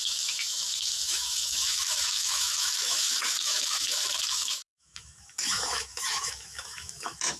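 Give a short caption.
Sliced onions sizzling hard in hot mustard oil in a pan, stirred with a metal spatula.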